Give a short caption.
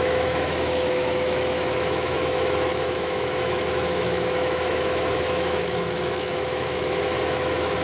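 Morbark MXD86 track stump grinder running on its Perkins 97 hp diesel engine as the cutter wheel grinds a live oak stump: a steady tone over a dense grinding noise.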